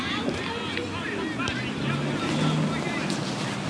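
Distant players' shouts and calls across an open football pitch, with wind noise on the microphone and a single sharp knock a little before halfway.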